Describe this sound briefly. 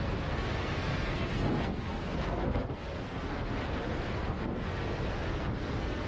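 Loud, steady rush of freefall wind buffeting the microphone during a tandem skydive.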